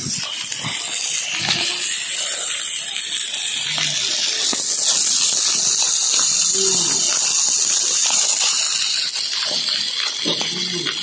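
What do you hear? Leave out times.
Masala-coated fish pieces frying in shallow oil in a flat iron pan, a steady high sizzle with small pops and crackles.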